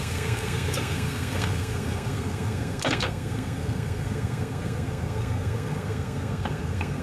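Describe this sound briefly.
Steady stovetop cooking noise: a pan of meat sauce simmering and a pan of spaghetti boiling.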